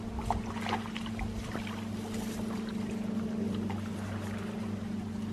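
A steady low motor hum that holds one pitch throughout, with light rustling and small ticks over it.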